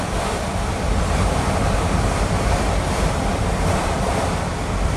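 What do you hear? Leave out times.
Autorack freight cars rolling past at speed: a steady, loud noise of steel wheels on the rails with a strong low rumble.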